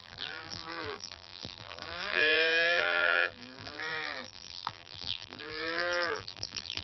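Cattle mooing: four long moos of about a second each, the second the loudest.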